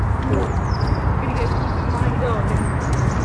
Contención Island Day 46 inner northeast - Walking to the sounds of Contención Island Day 46 Friday February 19th
The Drive West Avenue Moorfield Moor Road South
Roadworks stop/start the traffic
A steady drift of people
from the coffee van
Rooftops of moss-grown tiles
A cupola
pagoda style
with a weathervane